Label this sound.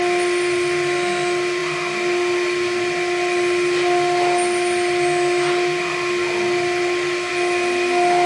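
CNC milling machine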